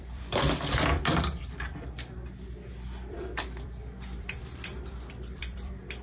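A brief scratchy rustle about half a second in, then a scatter of small sharp clicks and taps over the second half, from small hand-held grooming tools being handled.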